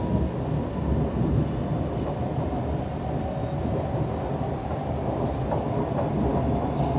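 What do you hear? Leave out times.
Siemens C651 metro train's traction motors whining as it accelerates out of a station, the pitch rising slowly and steadily, over the low rumble of the wheels on the track, heard from inside the car.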